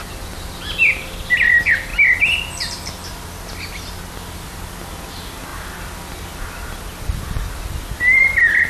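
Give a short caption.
A songbird singing in short phrases of quick whistled notes, three phrases with pauses between them.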